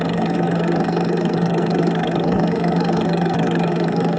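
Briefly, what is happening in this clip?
Steady, unchanging electrical hum with hiss and no distinct events; no train sound stands out.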